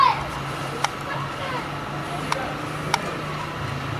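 Three short, sharp cracks, about a second, two and a half and three seconds in, over a steady low hum.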